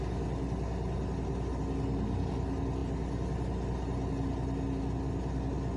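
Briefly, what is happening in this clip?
Car engine running steadily under way, with a loud exhaust from a burst exhaust flex pipe that leaves the exhaust effectively straight-through.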